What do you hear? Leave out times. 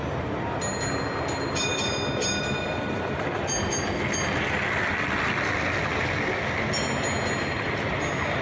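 Model train running on the layout out of shot.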